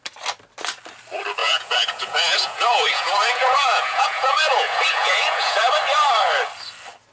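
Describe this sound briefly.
Mattel Talking Monday Night Football sportscaster voice unit: a few sharp plastic clicks as a play record is loaded and set going.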